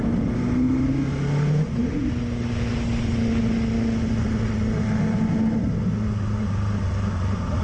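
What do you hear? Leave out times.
Motorcycle engine pulling up a climbing road, its note rising as it accelerates and dropping back several times through the ride.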